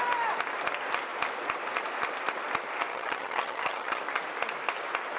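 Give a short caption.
Concert-hall audience and orchestra players applauding, dense and steady, with four short high calls that rise and fall over the clapping.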